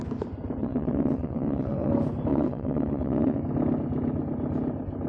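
Honda Wave single-cylinder four-stroke motorcycle engine idling steadily with a rapid low pulse.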